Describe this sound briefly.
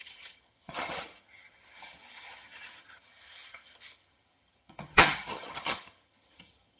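Cardboard box parts and a clear plastic pen case being handled and put away: irregular knocks, scrapes and rustles.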